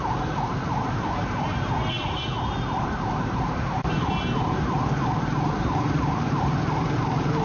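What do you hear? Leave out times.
Police escort siren in a fast yelp.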